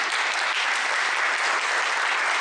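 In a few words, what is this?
applause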